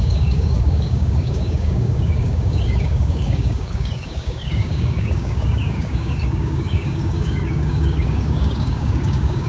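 Small songbirds chirping, a run of short, quick high notes repeated through the middle of the clip, over a steady low rumble.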